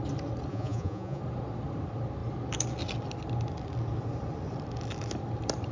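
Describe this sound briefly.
Thin protective plastic film being handled and peeled off a phone's screen, crinkling and crackling in short spells.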